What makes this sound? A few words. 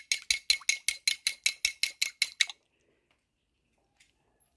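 kitchen knife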